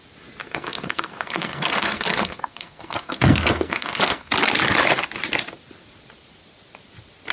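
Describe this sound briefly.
Latches of a Hikoki plastic tool case snapping open with a few sharp clacks.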